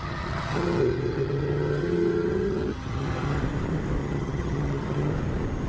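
Ducati Multistrada V2S's V-twin engine pulling hard under acceleration, its pitch rising steadily from about half a second in and breaking off about two and a half seconds in, over steady wind and road noise.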